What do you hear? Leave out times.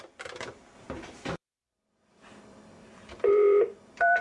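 Telephone touch-tone (DTMF) keypad presses.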